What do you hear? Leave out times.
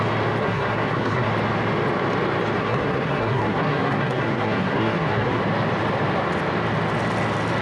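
Jet airliner engines at low taxi power: a steady rushing hum with a faint high whine held throughout.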